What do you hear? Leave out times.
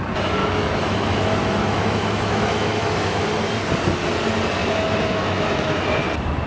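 Steady engine and heavy vehicle noise with a low hum and occasional gliding engine tones. The sound changes abruptly several times.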